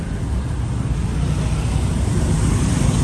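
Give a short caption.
Street traffic noise.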